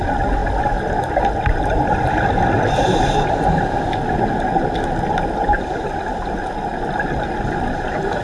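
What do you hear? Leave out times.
Underwater ambience picked up through a diving camera's housing: a steady low rush and hiss.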